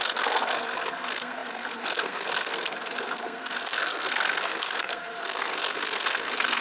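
Nail file rasping back and forth over fingernails in quick dry scratching strokes, taking the glossy layer off the regrown part of the nail.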